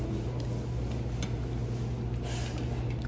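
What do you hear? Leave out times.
Someone chewing a mouthful of noodles.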